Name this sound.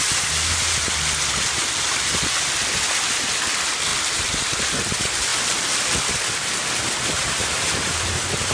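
floodwater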